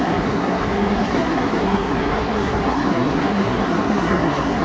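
A machine running steadily: an even whirring noise with a faint steady hum tone in it.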